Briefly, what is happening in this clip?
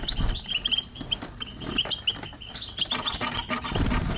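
Black-headed European goldfinches twittering: many short, high chirps repeating throughout.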